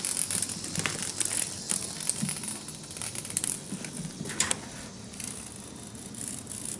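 Irregular clicks, taps and rustling as a cat pounces on and bats at a live cicada on a hardwood floor.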